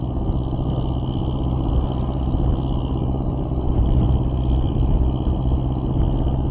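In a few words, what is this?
vehicle engine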